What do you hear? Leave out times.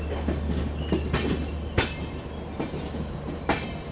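Passenger train coaches rolling through a station yard: a steady low rumble with irregular sharp clicks as the wheels run over points and rail joints, heard from an open coach door.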